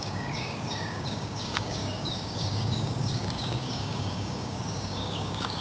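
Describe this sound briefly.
Woodland ambience with several small songbirds singing: repeated high trills and chirps throughout.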